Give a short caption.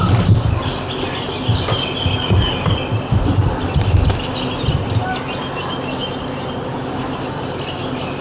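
Birds chirping over a steady low hum.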